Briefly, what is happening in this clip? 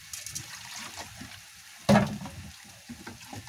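Chicken pieces sizzling in hot oil in a frying pan, the hiss slowly dying down.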